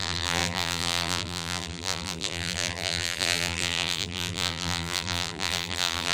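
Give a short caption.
Plastic food packet crinkling and rustling as hands work it open, a dense run of irregular crackles over a steady low rumble.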